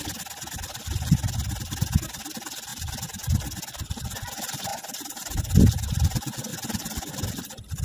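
Hand-worked pole saw on a telescopic pole slowly sawing through a thick oak branch overhead: a faint, steady rasping with a dull low thud about every two seconds.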